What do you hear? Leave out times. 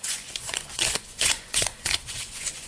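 A deck of tarot cards being shuffled by hand: irregular short snaps and riffles as the cards slap together.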